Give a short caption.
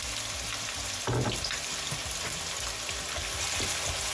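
Chopped onion frying in about half a cup of hot oil in a wok: a steady sizzle that starts suddenly as the onion goes in.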